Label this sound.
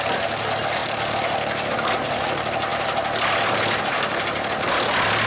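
wood chipper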